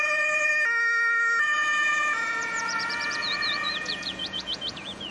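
Two-tone emergency-vehicle siren of an ambulance, switching between a high and a low pitch about every 0.8 s, fading away after a couple of seconds. In the second half a quick run of short, high chirps sounds over it.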